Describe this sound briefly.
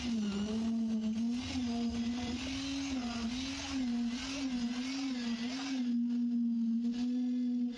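Concrete needle vibrator running, a loud steady motor hum whose pitch dips and wavers as the needle is worked into the freshly poured concrete of the stair.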